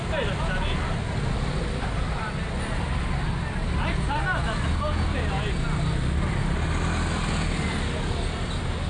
Zhongzheng St., 羅東鎮仁和里 - Walking in the traditional market
Walking in the traditional market, A lot of motorcycles, Rainy day, vendors peddling, Binaural recordings, Sony PCM D100+ Soundman OKM II